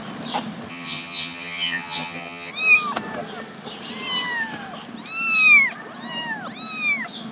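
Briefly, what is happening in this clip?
Kittens mewing: many short, high-pitched mews in quick succession.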